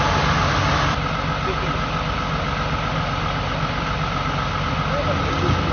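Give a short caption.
A fire engine's engine running steadily at idle.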